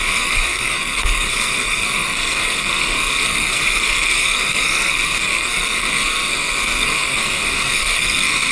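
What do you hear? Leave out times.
Whitewater rapids rushing, heard through a GoPro camera as a steady hiss with little bass.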